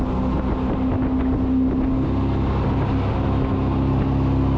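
Jet boat under way: its engine runs with a steady drone, over the rush of water and wind noise on the microphone.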